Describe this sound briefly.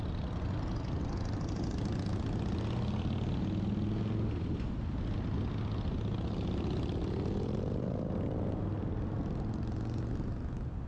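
Traffic sound from a vehicle driving on a city street: steady road rumble and engine hum.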